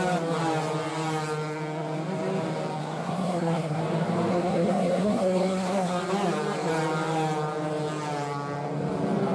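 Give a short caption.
Several stock 116 cc two-stroke underbone racing motorcycles revving hard at full throttle, their overlapping engine notes repeatedly rising and falling in pitch as they accelerate and pass.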